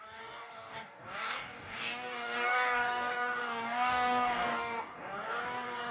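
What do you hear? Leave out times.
Snowmobile engine at high revs under load, climbing a steep snow hill.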